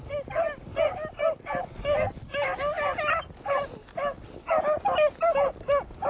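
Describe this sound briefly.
A pack of beagles baying as they run a rabbit's track.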